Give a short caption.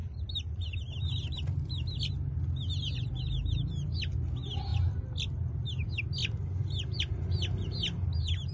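Domestic chicken chicks peeping: a dense, continuous run of short, high, falling peeps.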